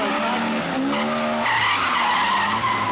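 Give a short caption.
Drift cars sliding around a tarmac track: engines revving up and down over and over, with tyre squeal.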